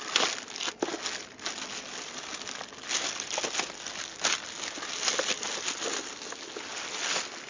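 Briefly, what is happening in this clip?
Clear plastic packaging bag crinkling as it is pulled and worked off a pressure washer, with irregular sharp crackles throughout.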